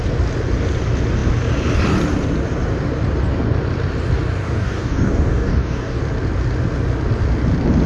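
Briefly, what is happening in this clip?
Motorbike riding along a road: steady low wind rumble on the microphone with the engine running underneath.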